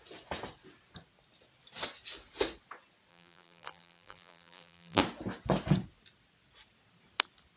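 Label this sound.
shoe handling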